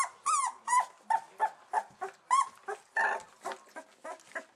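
Young Border Collie puppies whining and yelping, a quick run of short high calls at about three a second that stops shortly before the end.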